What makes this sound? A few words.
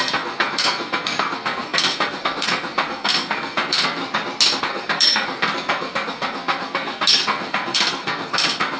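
hammer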